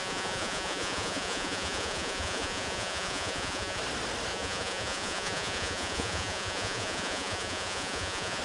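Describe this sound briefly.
Steady, even rushing of water, a constant hiss with no pauses.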